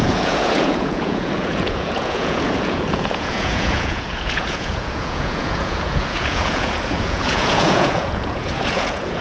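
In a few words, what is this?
waves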